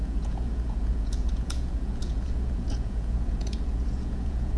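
Steady low hum of background noise on the microphone, with a few scattered clicks of a computer mouse and keyboard.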